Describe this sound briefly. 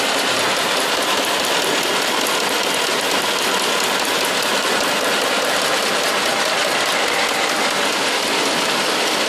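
MBO K55/4-KTL paper folding machine running at speed: a steady, fast, even mechanical clatter from its feeder, rollers and folding section.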